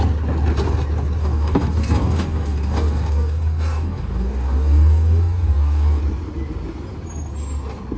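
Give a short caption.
Autocar ACX garbage truck with a Rapid Rail automated side arm at work: the diesel engine runs steadily under the hydraulic arm, with several sharp clanks as the cart is handled and set down.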